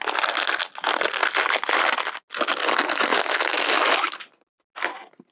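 Clear plastic wrapping crinkling as it is pulled off a roll of nylon seatbelt webbing, in three stretches with two short breaks, then two brief soft rustles near the end.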